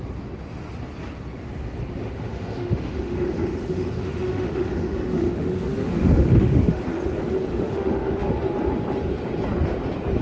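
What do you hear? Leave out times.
Tokyo Metro Marunouchi Line train, a red 2000 series set, running past over its river bridge: steady wheel-and-track rumble with a motor hum.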